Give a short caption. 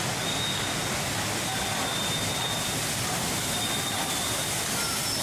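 Class 52 steam locomotive 52 8139 rolling slowly in with its train, a steady rumble that grows slightly louder as it comes close, with thin high-pitched squeals that come and go.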